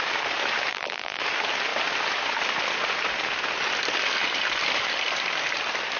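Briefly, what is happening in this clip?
Rain falling steadily on the fabric of a hot tent.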